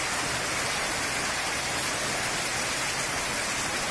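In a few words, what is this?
rain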